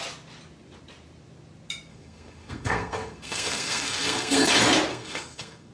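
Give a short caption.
Cookware and utensils being handled: a few light clicks and knocks.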